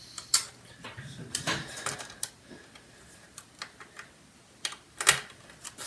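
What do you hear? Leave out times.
Irregular clicks and knocks of plastic and metal as the underside of a Dell Latitude E6430 laptop is worked on: a screw being undone and the drive bay parts pried loose, with a few louder knocks among lighter clicks.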